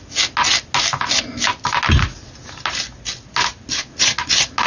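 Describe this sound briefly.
Pumpkin pulp and seeds being scraped and scooped out of a hollowed pumpkin.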